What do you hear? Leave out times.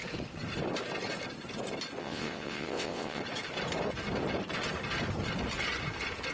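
Bicycle rattling over a rough gravel road, tyres crunching on the stones, with dense irregular clicking and knocking from the bike.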